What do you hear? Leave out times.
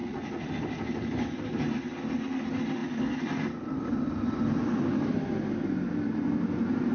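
Cummins diesel engine of a 50 kVA generator set being started from its control module.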